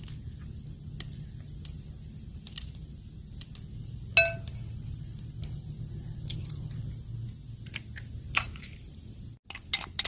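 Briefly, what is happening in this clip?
A metal spoon clinking quickly against a clay bowl as eggs are beaten with chopped onion and green chili.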